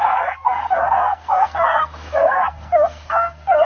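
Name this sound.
dog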